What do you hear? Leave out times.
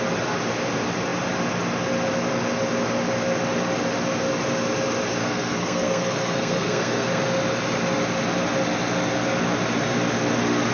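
A 120 kg/hr plastic granule (dana) extrusion line running: the extruder and strand pelletizer make a steady mechanical drone with a constant hum. It grows slightly louder.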